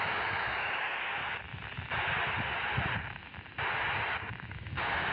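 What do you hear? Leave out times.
FM receiver hiss from a Polmar DB-4 handheld radio's speaker, coming in four bursts that cut in and out with short quieter gaps. It is the squelch opening and closing on a weak, fading signal while the radio listens for the ISS amateur radio repeater's downlink.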